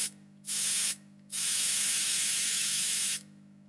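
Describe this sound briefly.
GAAHLERI Swallowtail trigger-type airbrush blowing air through its nozzle.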